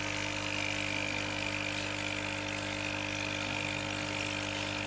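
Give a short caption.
Aquarium pump running with a faint, steady hum made of several fixed tones, with water moving in the tank.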